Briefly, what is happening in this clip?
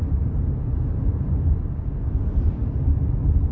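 Steady low rumble of tyre, road and engine noise heard inside a car driving at highway speed.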